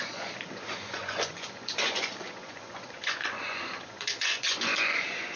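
Peel-off lid of a small plastic dipping-sauce cup being picked at and pulled open by hand: scattered light crinkles and clicks, a quick cluster of them a little past halfway.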